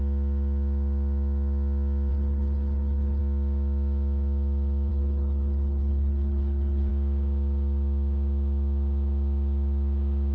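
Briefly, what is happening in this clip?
Car audio subwoofer system playing one deep, steady bass tone at very high volume for a sound-pressure (SPL) contest run.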